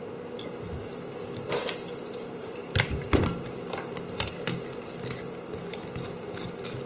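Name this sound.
cordless drill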